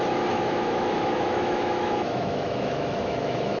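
A small engine running steadily and loudly, its pitch stepping down slightly about halfway through.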